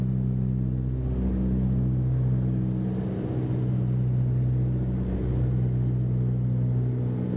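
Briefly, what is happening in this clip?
The twin de Havilland Gipsy Major four-cylinder engines of a DH84 Dragon biplane droning steadily in cruise, heard inside the cabin.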